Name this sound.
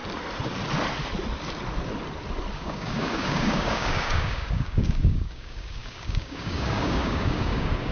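sea waves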